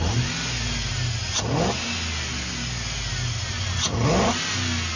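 GM Vortec LS-family V8 running, blipped by hand at the throttle body three times: near the start, about one and a half seconds in, and about four seconds in. Each rev rises quickly and drops back to idle. The engine is not yet at operating temperature.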